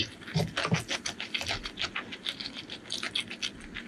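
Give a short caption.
Close-miked eating: rice and fish curry eaten by hand, with wet chewing, lip smacking and many sharp, irregular mouth clicks, and some crunching.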